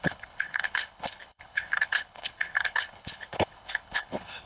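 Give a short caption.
Ryobi cordless drill running in about five short bursts, drilling out the rivets that hold a pressed-steel toy car body together, with a brief rising whine as the motor spins up on some bursts.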